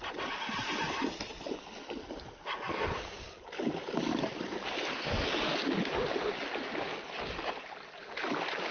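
A hooked king salmon thrashing and splashing at the surface of a shallow river, with rushing, sloshing water; the splashing is heaviest about halfway through and again near the end.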